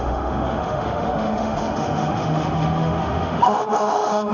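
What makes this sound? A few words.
fire truck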